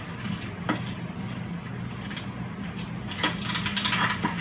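A few faint clicks and rustles, over a steady low hum.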